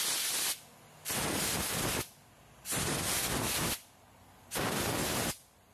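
Compressed-air blow gun blowing through a Kubota tractor's cylindrical air filter cartridge from the inside: a long hiss that cuts off about half a second in, then four short blasts, the last the shortest.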